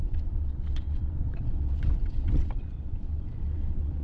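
Steady low rumble of a car in motion heard from inside the cabin: engine and road noise, with a few faint clicks.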